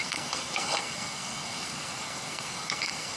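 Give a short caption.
A few short, sharp clicks and taps, spaced irregularly, from hands fitting wires to the terminals of an electric fence energizer, over a steady background hiss.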